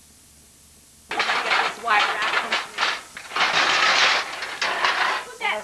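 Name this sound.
voices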